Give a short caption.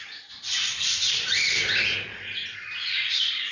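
White-face cockatiels squawking and chirping without a break, with a couple of brief lulls.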